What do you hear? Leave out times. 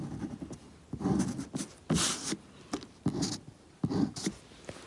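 Pencil scratching on paper in short, irregular strokes.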